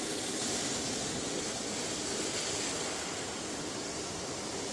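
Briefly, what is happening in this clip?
Ocean surf breaking over rocks.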